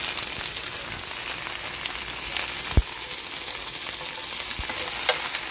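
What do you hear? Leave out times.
Bok choy and garlic sizzling steadily in an oiled ridged grill pan, with sharp clicks of a metal fork tapping and scraping the pan now and then as the greens are turned.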